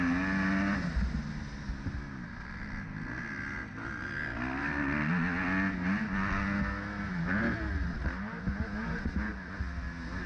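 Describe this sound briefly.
Motorcycle engine revving up and easing off several times as it accelerates and slows, with wind rumbling on the microphone.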